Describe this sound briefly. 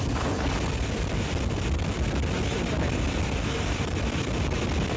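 Loud, steady wind buffeting the microphone from an open window of a fast-moving vehicle, with the rumble of the vehicle's travel underneath.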